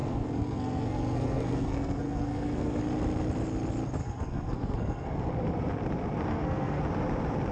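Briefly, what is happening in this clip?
Motorcycle engine running at road speed with wind rushing over the microphone.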